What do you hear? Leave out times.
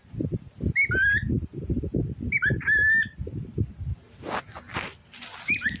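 Cockatiel giving short whistled chirps in four bursts, over a steady scatter of low thumps and rustling from handling.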